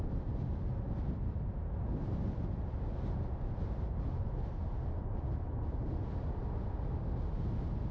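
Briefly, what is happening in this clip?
Steady wind rush and road noise from a moving car, with wind buffeting the microphone.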